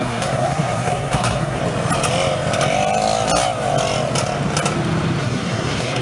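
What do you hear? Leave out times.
Off-road motorcycle engine running hard as a rider works up a steep dirt slope.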